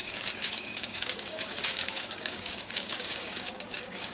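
Florist wrapping paper rustling and crinkling as the sheets are handled and tucked around a bouquet: a dense run of quick crackles.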